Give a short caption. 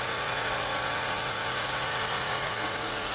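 12-volt 300 psi mini air compressor running steadily, its motor and pump giving a loud, even buzz while it inflates a balloon.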